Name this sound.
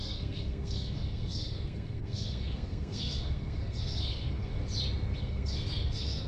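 bird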